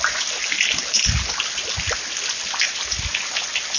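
Rain falling: a steady hiss with many scattered drips and patters on wet ground and roofs.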